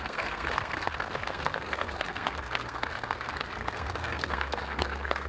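An audience applauding: many hands clapping at once, steady throughout.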